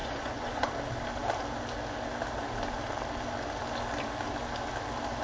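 Chopped onions frying in melted butter: a steady sizzle with faint crackles, under a low steady hum. A few soft scrapes and taps come from a spoon scooping avocado flesh from its skin.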